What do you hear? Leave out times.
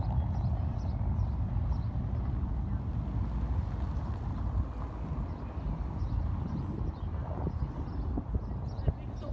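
Wind rumbling on the microphone over steady outdoor street and traffic noise, with faint voices in the background.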